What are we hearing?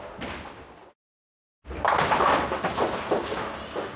Bowling: Here we have the sounds of a bowling ball hitting the pins in a bowling alley. Not only do you hear the loud crash when contact is being made by the ball but you also hear the pins scatter. There are different variations of the ball hitting the pins to accommodate the user's preferences. They vary in tempo and amplitude. Recorded with the Zoom H6, Rode NTG. Great to add some fun to a soundscape.